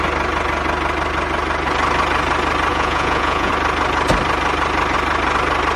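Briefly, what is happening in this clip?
Small engine of a homemade mini tractor running steadily with a low hum, a constant whine and a few faint clicks.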